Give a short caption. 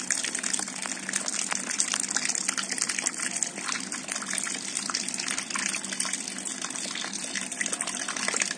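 Running water from a tap pouring over a hand-held block of ice and splashing onto a pebbled concrete floor, thawing the ice, with a few sharper knocks.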